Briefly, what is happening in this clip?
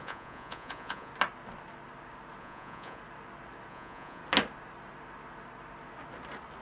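Metal belt buckle clinking and tapping as the leather belt is wiped with a cloth and handled.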